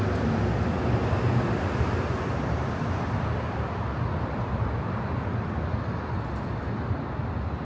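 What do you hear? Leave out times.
City street ambience: a steady rumble of traffic and general outdoor noise.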